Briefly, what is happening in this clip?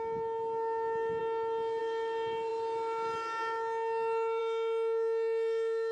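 ASC T-135 AC/DC rotating outdoor warning siren sounding a steady alert tone, about 450 Hz, on its three-minute test.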